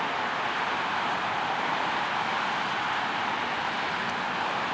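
Steady, even rushing noise of distant vehicles, with no rise or fall in level.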